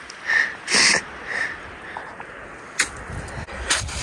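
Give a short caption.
Crampon-shod boots stepping into firm, icy snow.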